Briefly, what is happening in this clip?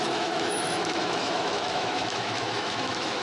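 Model railway steel wagons rolling over the track with light clicking, under the Hornby Class 60's DCC sound-decoder diesel engine sound played through its speaker, which fades as the locomotive moves away.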